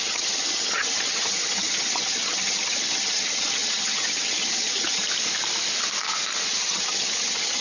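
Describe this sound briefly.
Thickening sauce sizzling steadily in a hot wok.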